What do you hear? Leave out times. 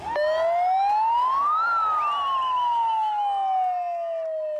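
Siren wailing.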